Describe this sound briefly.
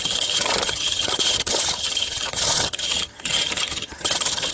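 Flexible sandpaper rubbed by hand in quick strokes over the grooved end of a wooden block, wearing down its ridges.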